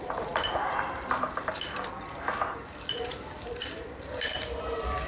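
Hand mixing and pressing a damp dough of ground corn and semolina in a glass bowl: soft squishing with a run of sharp clinks against the glass, the loudest about four and a half seconds in.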